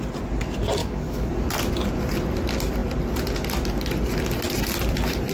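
Hands handling trading cards and plastic packaging: scattered crinkling and light clicks, a few of them sharper.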